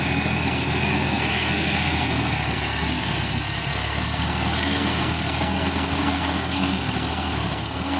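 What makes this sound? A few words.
tractor engine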